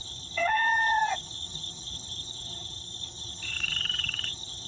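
Nature ambience: a steady, high, insect-like chirring throughout. About half a second in there is one loud pitched animal call lasting under a second, and near the four-second mark a brief, rapidly pulsed trill.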